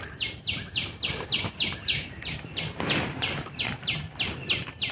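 A bird calling a long, steady series of short, high, down-slurred notes, about three a second.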